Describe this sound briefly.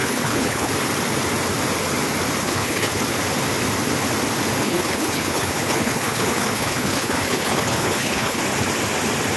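Small waterfall: shallow stream water pouring over a rock ledge in a steady, unbroken rush.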